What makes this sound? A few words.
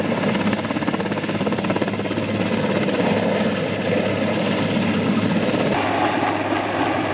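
helicopter, rifle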